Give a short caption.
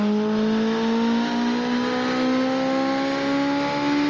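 Honda S2000's four-cylinder engine on a rolling-road dyno, pulled at full throttle through an M2 Motorsport cat-back exhaust with its baffles out.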